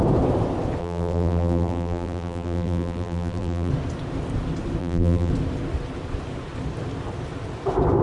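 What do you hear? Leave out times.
Thunder rolling, deep and bass-heavy, in two long peals.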